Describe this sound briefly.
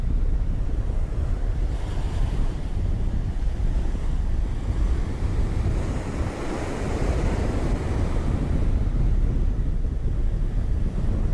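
Strong wind buffeting the microphone with a heavy low rumble, over ocean surf breaking and washing up the beach.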